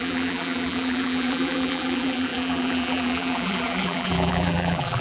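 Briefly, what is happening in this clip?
Modified diesel pickup engine held at high, steady revs under full load while pulling a weight-transfer sled.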